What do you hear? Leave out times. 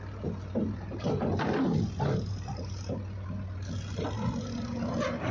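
Diesel engine of a JCB 3DX backhoe loader running.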